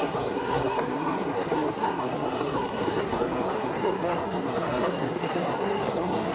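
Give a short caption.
New York City Subway R160A-1 train pulling out of a station and running past along the platform: a loud steady rumble of steel wheels on rail.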